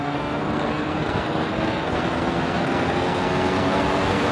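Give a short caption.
Vauxhall Cavalier GSi 4x4's 3.0 V6 engine pulling on the road, its note rising slowly and steadily as the revs climb, over heavy road and wind noise.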